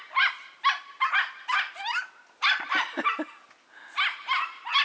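Small dogs barking in quick, high-pitched yaps, about two a second, with a short pause a little past halfway.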